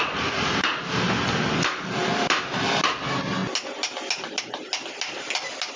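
A round wooden carver's mallet tapping the end of a carving gouge, driving it into a wooden door panel: a run of sharp knocks, about one a second at first, then quicker and lighter after an abrupt change in the sound a little past halfway.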